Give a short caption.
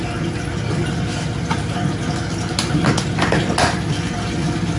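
Steady trickle and splash of running aquarium filter water.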